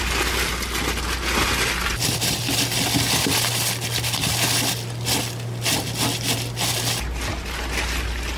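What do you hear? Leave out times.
Disposable plastic gloves crinkling and rustling as hands spread fillings over laver and roll gimbap in a bamboo mat.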